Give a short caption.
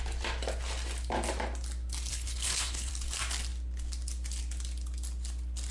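Foil wrapper of a football trading card pack crinkling and tearing as hands rip it open and handle it, in irregular rustles.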